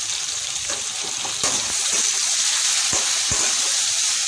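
Chopped onions and tomato sizzling in hot oil in a metal kadai, a steady hiss. A metal spoon stirs them, knocking sharply against the pan several times from about one and a half seconds in.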